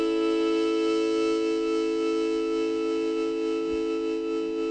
bonifazius, bürknerstr. - Mundharmonika
Mundharmonika / mouth organ